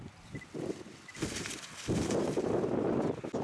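Rustling of a black plastic bin bag being handled. About halfway through, a loud, steady rush of outdoor noise starts, like wind on the microphone.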